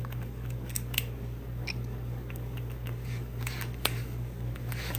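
Gray squirrel gnawing a nut: irregular sharp clicks and cracks of teeth on shell, several a second at times, over a steady low hum.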